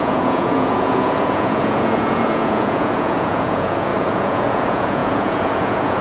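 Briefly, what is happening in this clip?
Steady airport apron noise: a continuous rushing drone from aircraft and ground equipment, with faint hums that slide slowly up and down in pitch.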